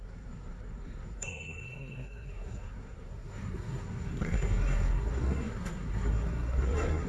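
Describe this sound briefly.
Truck engine heard from inside the cab, running steadily under way.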